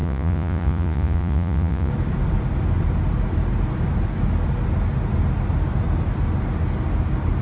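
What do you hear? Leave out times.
Steady low road noise heard inside a car's cabin while it drives at highway speed.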